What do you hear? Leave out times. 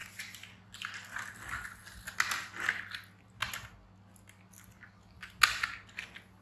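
Yellow plastic toy excavator scraping and clattering on a tile floor while baby monkeys handle it, one gnawing on the plastic digger arm: irregular crunches, clicks and scrapes.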